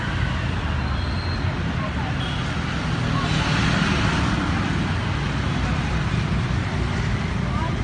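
Road traffic: a steady low rumble of passing vehicles, swelling for a second or so about halfway through as one goes by.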